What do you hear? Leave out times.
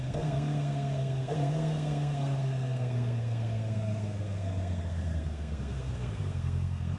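Honda CBR650R's inline-four engine under way, its pitch holding steady for stretches.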